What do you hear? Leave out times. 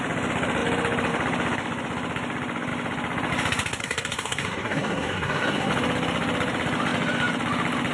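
A small engine running steadily with a rapid, even pulse.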